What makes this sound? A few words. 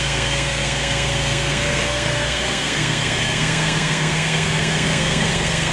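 aircraft engine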